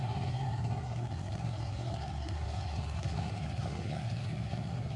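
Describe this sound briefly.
383 stroker small-block Chevy V8 in a lifted mud truck, pulling a heavy gooseneck trailer at low speed. The engine runs loud and steady.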